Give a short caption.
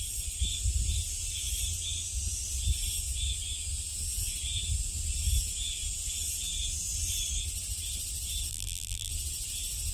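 A dense, steady chorus of summer insects: a high buzzing hiss with a quicker pulsing chirp running through it, over a low rumble.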